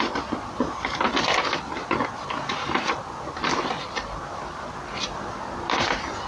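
Folded paper instruction leaflet rustling and crinkling as it is unfolded and turned over by hand, in scattered irregular crackles.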